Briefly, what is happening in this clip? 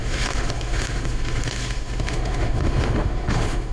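Bare hands crushing and squeezing blocks of gym chalk, giving a run of irregular sharp crunches and crumbling, with a steady low hum underneath.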